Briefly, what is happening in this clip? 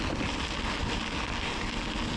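Tyres rolling over a crushed, compacted stone trail surface: a steady crackling crunch full of small pops, over a low rumble.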